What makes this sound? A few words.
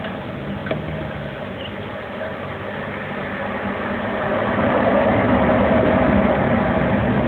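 engine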